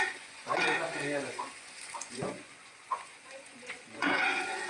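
A spatula scraping and clanking against a ceramic-coated frying pan while fried malpua are lifted out of hot oil, with the oil sizzling. There are several strokes, and the sharpest and loudest comes about four seconds in.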